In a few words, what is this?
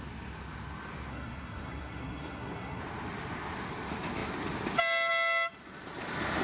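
miniature train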